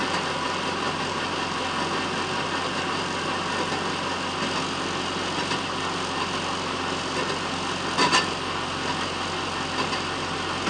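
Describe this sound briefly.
Railroad motorcar (speeder) engine running steadily as the car rolls along the track.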